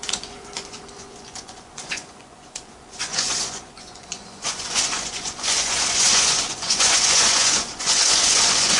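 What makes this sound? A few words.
paper wrapper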